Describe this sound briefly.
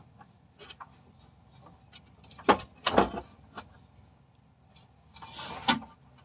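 Irregular metallic knocks, clicks and clatter as a replacement alternator is handled and worked into place in a Dacia Logan's engine bay.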